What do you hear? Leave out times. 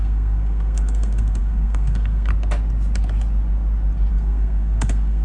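Typing on a computer keyboard: irregular, separate key clicks in small clusters, over a steady low hum.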